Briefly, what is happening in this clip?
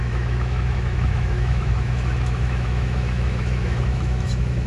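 Small crawler bulldozer's diesel engine running steadily as it works, pushing soil.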